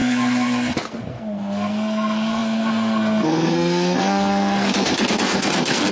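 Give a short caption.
Several different tuned cars revving and accelerating one after another, their engine notes rising and falling.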